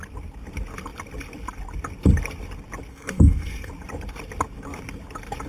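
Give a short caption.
Canadian canoe on the water: a low wash of water against the hull with small scattered splashes and drips.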